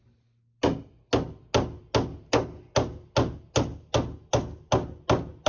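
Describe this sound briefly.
Hammer driving nails into a 2x4 lumber frame. Four quick blows, a short pause.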